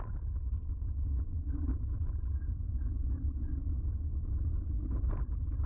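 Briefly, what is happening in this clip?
Heavy, steady rumble of wind and trail vibration on a handlebar-mounted camera, with a 2011 Giant Trance X0 mountain bike's tyres crunching over loose rock and the bike clattering with frequent knocks.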